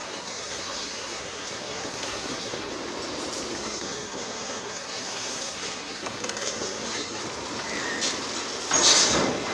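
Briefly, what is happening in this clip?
Caterpillar 390F L excavator running under load while its Hydraram HCC-95V concrete crusher works, a steady heavy machine noise with a faint hydraulic whine.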